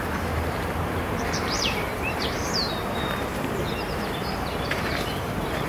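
Small songbirds chirping a few short, high, sweeping notes, with a quick trill about two and a half seconds in, over a steady background hiss.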